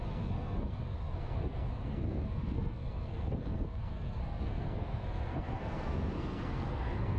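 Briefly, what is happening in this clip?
Steady rush of wind buffeting the microphone of a camera on a bicycle riding at about 40 km/h, swelling and easing a few times.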